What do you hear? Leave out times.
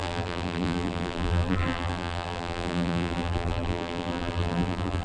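Xootr kick scooter's small wheels rolling over city asphalt: a steady low rumble, with wind on the microphone.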